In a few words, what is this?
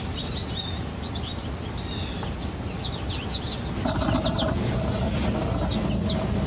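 goldfinch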